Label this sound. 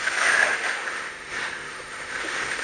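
skis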